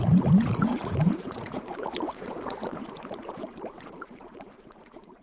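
Bubbling water: a dense patter of small bubble pops and short rising blips, loudest at first and fading away.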